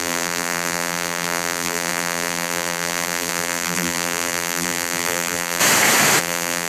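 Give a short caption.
Steady rushing of a large volume of water pouring from a dam outlet and churning down a concrete channel.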